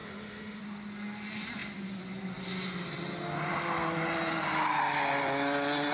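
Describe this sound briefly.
Two-stroke racing kart engines heard from trackside, their pitch rising and falling as the karts accelerate out of corners and back off.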